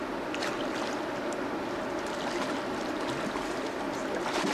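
River water rushing steadily past the bank, with small splashes. Near the end comes one louder, sudden splash as a hooked spring Chinook salmon thrashes at the surface close to shore.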